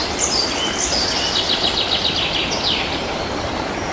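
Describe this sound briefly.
Waterfall rushing steadily.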